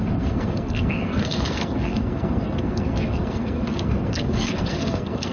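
A man chewing a mouthful of chicken and avocado burrito close to the microphone: quiet, irregular mouth clicks over a low background hum.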